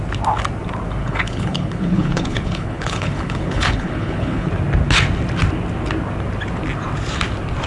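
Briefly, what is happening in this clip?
Steady low electrical hum over faint hiss, broken by scattered sharp clicks and knocks.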